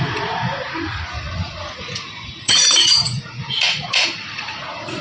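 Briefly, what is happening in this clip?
Metal clinks from steel tools and engine parts during work on a Royal Enfield Thunderbird 350's timing gears.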